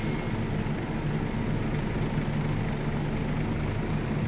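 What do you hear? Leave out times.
Heavy truck's diesel engine running steadily.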